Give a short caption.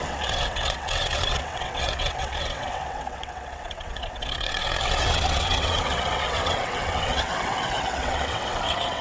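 Wheel loader's diesel engine running while it works snow with its bucket, its pitch rising and falling as it revs under load.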